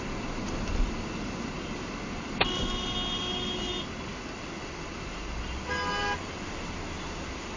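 Steady road rumble inside a moving car, with a low thump about half a second in. Two car horn honks: a longer one starting about two and a half seconds in that lasts about a second and a half, and a shorter one at a different pitch about five and a half seconds in.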